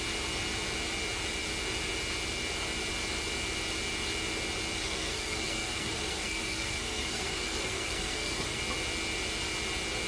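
Steady hiss and low hum of the recording's background noise, with faint steady tones and no distinct sounds.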